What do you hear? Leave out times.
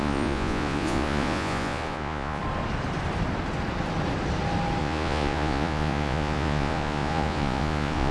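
Steady road traffic noise from a busy city street, with cars and trucks passing.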